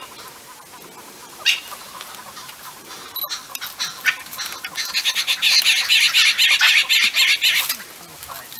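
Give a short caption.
Francolins giving alarm calls: scattered sharp single notes.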